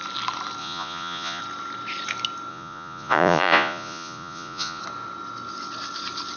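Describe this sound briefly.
Kitchen-counter clinks and knocks of ceramic cups, a spoon and glass while an iced drink is made.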